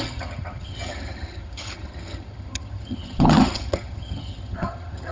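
Rear galley hatch of a homemade teardrop camper being unlatched and swung open: a few light clicks and knocks, then a loud thump about three and a half seconds in and a smaller one about a second later.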